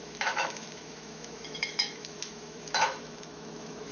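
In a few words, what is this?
frying bacon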